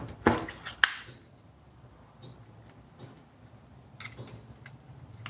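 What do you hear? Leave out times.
Plastic-cased contactor and wire being handled on a tabletop: scattered clicks and knocks of hard plastic.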